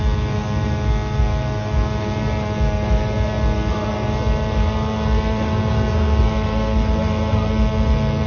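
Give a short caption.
A steady mechanical hum holding one constant pitch over a low rumble, as from a machine running at constant speed.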